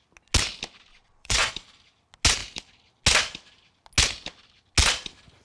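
Six suppressed 9mm pistol shots from a Glock 17C fitted with a SilencerCo Omega 9K suppressor, fired at a steady pace of about one a second. Each shot is a sharp crack that trails off over most of a second.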